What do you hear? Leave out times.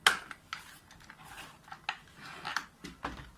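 Plastic clicks, knocks and key clatter as a Microsoft Ergonomic Keyboard 4000 is handled and its palm rest is pressed and pried at during disassembly.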